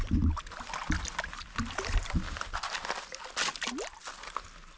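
Creek water splashing and sloshing as dishes are dipped and rinsed in it, with irregular clinks and knocks. A few heavy thumps fall in the first half-second.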